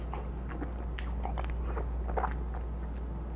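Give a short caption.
Close-miked biting and chewing of a watermelon-shaped ice pop on a stick: wet mouth clicks and smacks come irregularly.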